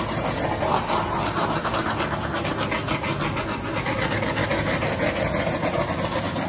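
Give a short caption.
Small handheld torch burning with a steady hissing flame as it is passed over wet acrylic pour paint.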